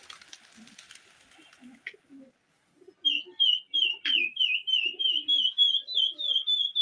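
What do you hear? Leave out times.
Loud human whistling in high, warbling and swooping tones, the call a pigeon flier uses to send his flock up and keep it flying.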